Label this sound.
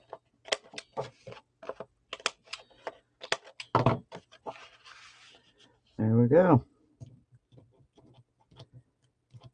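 paper punch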